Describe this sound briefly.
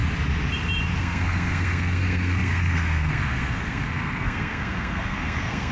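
Street traffic noise: a steady wash of passing road vehicles.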